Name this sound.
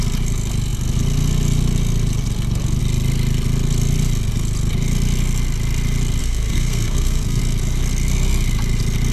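motorcycle engine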